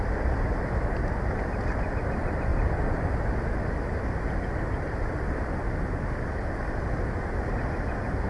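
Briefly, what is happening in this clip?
Steady wind rush and rumble on an outdoor nest-camera microphone.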